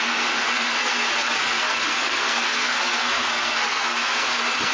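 Steady background hiss of room noise with a faint high whine and a low hum, and two soft low knocks near the end.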